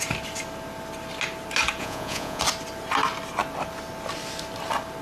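Metal Altoids tin being handled and its hinged lid closed over a fabric-lined insert: a few light clicks and taps, the sharpest about two and a half seconds in, over a faint steady hum.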